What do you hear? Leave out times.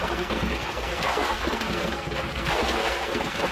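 Spring water running from a pipe into a small storage tank: a steady trickle and splash.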